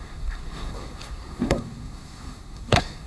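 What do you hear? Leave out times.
Handling and movement noise from someone exploring with a handheld camera.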